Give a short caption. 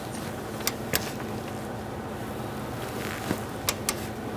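A few short, sharp clicks from a torque wrench working the A/C line nut at the condenser as it is brought to 6 ft-lb, over a steady low hum.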